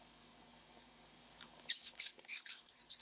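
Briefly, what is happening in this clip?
Two quick runs of high, arching chirps, many notes in a row.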